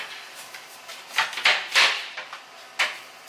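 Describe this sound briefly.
Irregular clatter: sharp knocks and metallic clinks, dozens of them at uneven spacing, from wooden cabinet parts and metal kitchenware being handled under a kitchen sink.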